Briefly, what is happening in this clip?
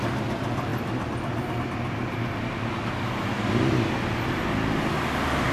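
Road traffic passing on a street.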